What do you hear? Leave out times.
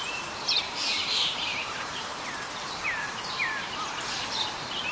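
Small songbirds chirping and singing: a dense run of quick, high chirps.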